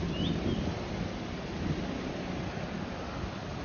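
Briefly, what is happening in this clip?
Outdoor ambience of steady wind and background noise.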